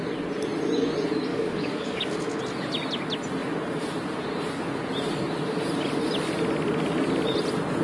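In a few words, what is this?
bird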